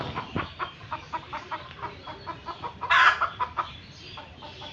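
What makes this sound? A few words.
junglefowl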